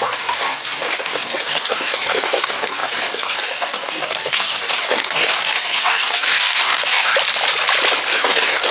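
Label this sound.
dog splashing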